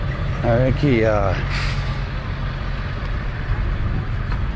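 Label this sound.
shopping cart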